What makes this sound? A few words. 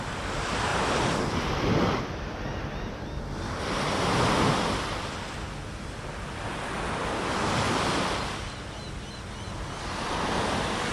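ocean waves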